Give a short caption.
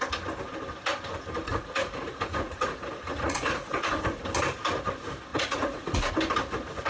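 Front-loading washing machine turning its drum mid-wash: wet hoodies and water slosh and slap inside over a steady motor hum.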